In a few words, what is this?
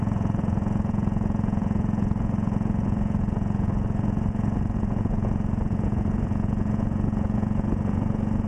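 motorcycle engine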